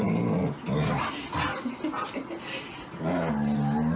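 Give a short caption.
Siberian husky vocalizing in play, growly grumbling "talking" in several bouts.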